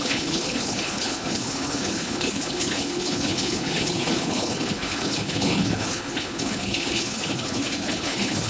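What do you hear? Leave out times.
Kitchen faucet running steadily into a sink, the stream splashing over mushrooms held under it by hand and into a plastic bowl.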